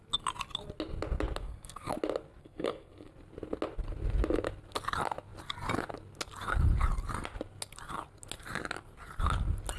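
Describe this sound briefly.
Close-up biting and chewing of broken baked-clay pieces: repeated sharp crunches and grinding between the teeth.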